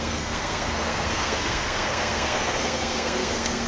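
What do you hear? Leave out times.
Jeep Wrangler JK pushing through a flooded trail rut: water washing and splashing around the front, with the engine running steadily underneath and wind on the microphone.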